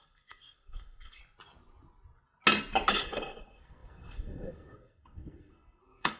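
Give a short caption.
Kitchen handling sounds: light taps and clinks as chopped mint is knocked from a plastic cup into a steel pot with a silicone spatula.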